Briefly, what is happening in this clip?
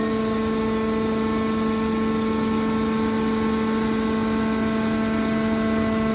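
Hydraulic power unit of a scrap-metal baler running.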